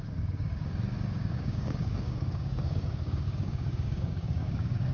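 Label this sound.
ATV engine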